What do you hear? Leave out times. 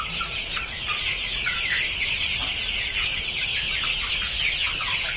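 A large flock of young Nati cross chickens calling together.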